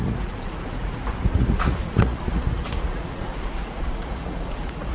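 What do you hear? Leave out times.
Wind buffeting the microphone in uneven gusts.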